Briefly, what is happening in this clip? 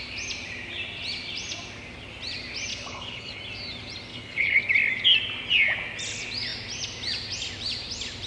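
Small birds chirping in quick runs of short, high notes over a faint steady hiss.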